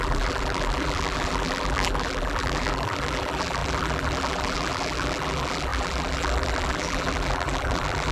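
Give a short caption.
River water running steadily, a continuous even rush.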